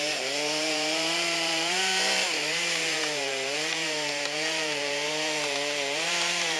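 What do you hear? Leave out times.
Poulan chainsaw revving repeatedly, its pitch swinging up and down.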